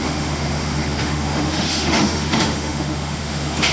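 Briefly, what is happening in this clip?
Heavy diesel engines of two excavators running, the engine note stepping up as they work under load to free the one bogged in mud.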